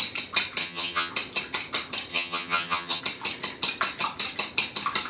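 Raw eggs being beaten by hand in a bowl, the utensil clicking against the bowl in a quick, even rhythm of about six strokes a second.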